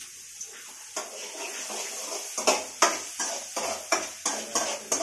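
Cookware clattering in a run of about nine quick scraping strokes, roughly three a second, over a steady rush of noise that starts about a second in.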